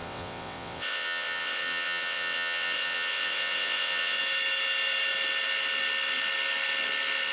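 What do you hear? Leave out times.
Chuck key clicking and knocking as a four-jaw chuck is tightened on a South Bend 9A lathe.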